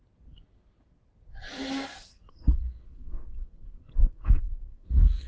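A man sneezing close to the microphone about one and a half seconds in, then several short, sharp thumps.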